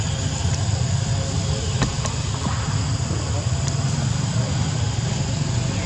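Insects shrilling steadily in high, continuous tones over a low, even rumble, with a few faint clicks.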